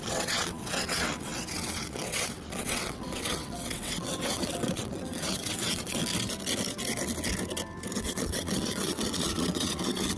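A snow brush and scraper scraping and pushing snow off a car's windshield in quick, repeated strokes.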